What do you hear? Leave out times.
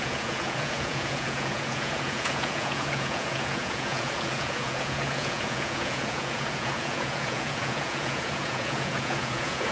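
Steady rush of flowing stream water, with a few small splashes as someone moves and reaches about in a waist-deep pool.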